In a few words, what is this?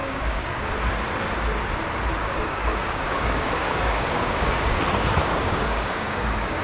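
ocean surf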